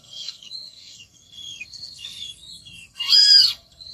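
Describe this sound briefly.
Great kiskadees calling.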